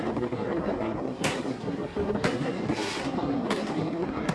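Consumer fireworks going off: about five sharp bangs, roughly a second apart.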